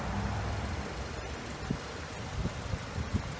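Low, steady outdoor background rumble with a few faint ticks.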